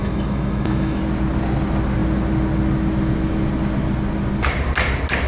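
A low steady hum, then near the end a quick series of sharp metallic clinks as pliers work the retaining pin on a steel crane-jib connecting axle.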